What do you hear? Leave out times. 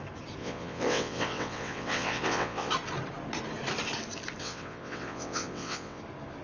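Unboxing handling: a thin cardboard box opened and its flaps folded back, plastic and foil packets rustling and crinkling as they are lifted out, with irregular taps and clicks.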